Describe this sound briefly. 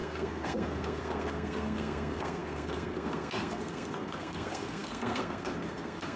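Scattered clicks and light taps of hard plastic and metal as a small LED video light panel is handled and taken off its mount on a microphone-stand crane arm.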